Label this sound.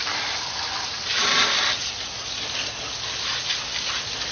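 hose spray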